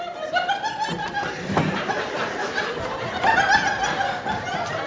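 People laughing and chuckling, with a single thump about two seconds in.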